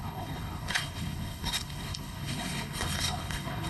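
Light handling noises of printer parts on a workbench: one sharp click about a second in, then fainter knocks near two and three seconds, over a steady low hum.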